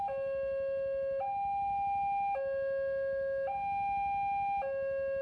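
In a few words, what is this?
crossing alarm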